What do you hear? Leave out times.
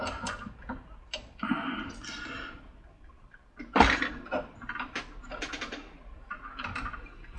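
Irregular clicks and short scrapes of small plastic parts and metal tweezers as the rotor assembly of a Mr. Christmas Merry-Go-Round Carousel is worked onto its stepped shaft.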